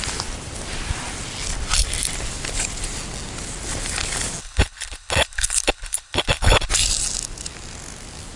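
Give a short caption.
Gloved hands handling a coiled USB-C charging cable and its paper wrap band: soft rustling and crinkling.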